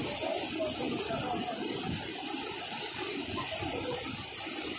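Ocean surf breaking on a sandy beach: a steady rushing wash of waves with no single crashes standing out.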